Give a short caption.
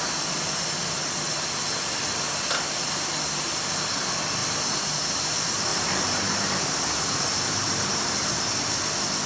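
Horizontal foam-cutting machine running steadily as its table carries a slab of memory foam through the cutter, with a continuous mechanical hum and hiss.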